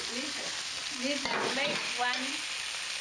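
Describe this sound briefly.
Food sizzling steadily in hot oil in a wok as it is stirred with a metal ladle.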